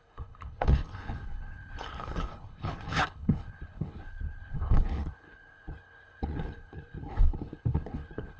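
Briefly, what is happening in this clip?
Irregular thumps and knocks over a steady electrical hum.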